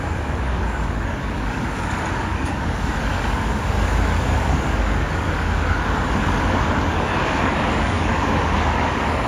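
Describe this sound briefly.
Road traffic: a steady low rumble of cars.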